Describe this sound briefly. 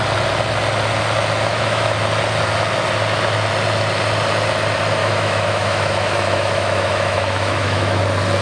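Tractor diesel engine running hard and steady under heavy load as it drags a weight-transfer sledge, its pitch nearly unchanged throughout.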